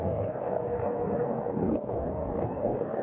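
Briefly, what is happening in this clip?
Underwater noise picked up by a submerged camera: a steady, dense low rumble of water moving past the housing, with scattered sharp clicks.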